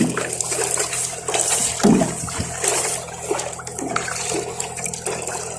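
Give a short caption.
Water lapping and trickling around a clear plastic kayak.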